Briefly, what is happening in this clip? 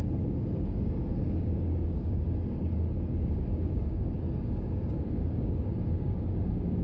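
Cabin noise inside an Airbus A321-211 on descent: the steady low rumble of its CFM56 engines and the airflow past the fuselage.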